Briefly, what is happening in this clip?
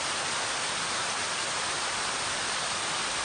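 Mountain stream rushing steadily over rocks, an even wash of water noise.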